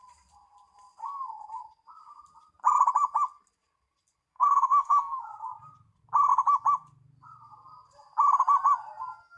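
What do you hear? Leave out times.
Zebra dove (perkutut) cooing.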